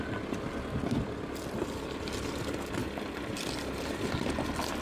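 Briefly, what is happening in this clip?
Tata Harrier SUV crawling over loose rocks, its diesel engine running steadily while stones crunch and knock under the tyres.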